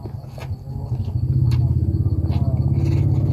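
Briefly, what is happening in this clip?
Close-up noodle slurping and chewing.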